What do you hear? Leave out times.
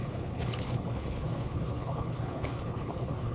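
Seibu 001 series Laview limited express train running at speed, heard inside the passenger cabin as a steady rumble and low hum.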